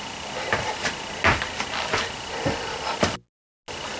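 Feet landing from lateral and vertical jumps on foam exercise mats: a handful of soft, separate thuds, the loudest about one and a half seconds in. The sound cuts out to dead silence for about half a second near the end.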